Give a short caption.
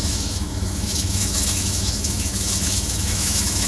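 Irregular light scratching and rustling from baby Saharan spiny-tailed lizards (Uromastyx geyri) scrabbling on a slate slab and tugging at a flower.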